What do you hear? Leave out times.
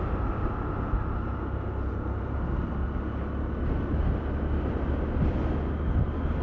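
Strong wind buffeting the microphone over a Bajaj Discover motorcycle's single-cylinder engine running steadily while riding.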